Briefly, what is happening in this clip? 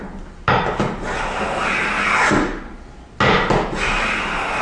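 Wooden hand plane planing a board, taking full-width shavings.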